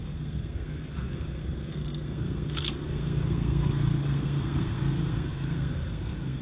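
Steady low engine drone in the background, slightly louder from about two and a half seconds in, with a single sharp click about two and a half seconds in.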